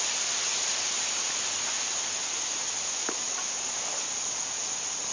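Steady outdoor hiss with a thin, high-pitched steady tone running through it, and one sharp click about two and a half seconds in.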